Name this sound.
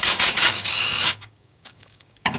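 impact wrench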